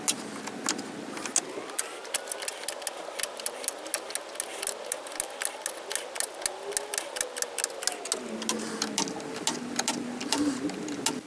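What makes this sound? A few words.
saw set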